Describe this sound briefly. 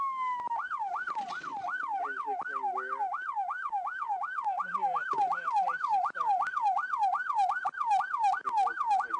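Police car siren: a falling wail.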